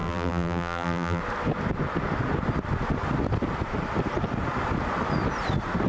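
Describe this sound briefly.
Steady rumble of road and engine noise from a moving car.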